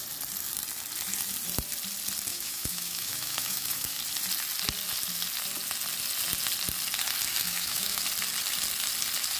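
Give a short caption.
Strips of contra filé (beef sirloin) frying in hot olive oil in a small frying pan: a steady, dense sizzle with occasional pops.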